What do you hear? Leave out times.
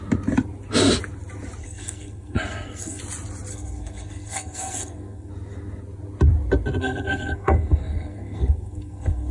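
Scattered clicks, light scrapes and rustles of gloved hands handling the greased aluminium gearbox parts of an electric garden shredder.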